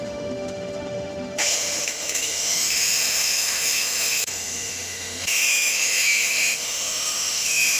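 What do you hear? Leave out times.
Angle grinder grinding the weld on a carbon steel pipe joint.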